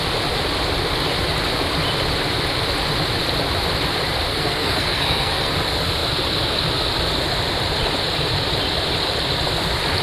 樂合里, Yuli Township - In the stream edge
Stream, Crowing sound, Birdsong, Traffic Sound
Hualien County, Taiwan